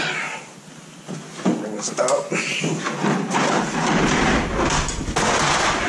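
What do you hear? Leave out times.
Aluminium ladder clanking and scraping against wooden rafters as it is pushed up and slid into place overhead.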